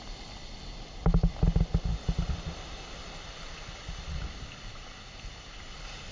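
Surf from hurricane-driven swell breaking and washing up the beach as a steady rush, with a cluster of low thumps about a second in.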